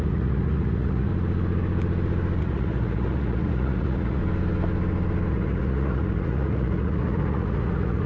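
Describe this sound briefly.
Steady low machine hum, even and unchanging throughout.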